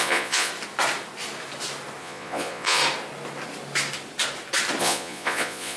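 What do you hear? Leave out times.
Scattered clicks, knocks and rustles of someone moving about and handling things, with one sharp click.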